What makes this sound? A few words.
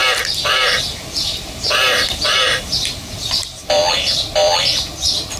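bird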